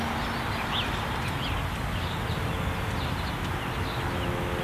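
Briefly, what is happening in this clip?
Outdoor ambience in an open park: a steady low rumble of wind and distant traffic with faint, scattered bird chirps.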